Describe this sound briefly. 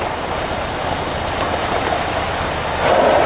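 Small boat's motor idling as a steady low hum under water hiss.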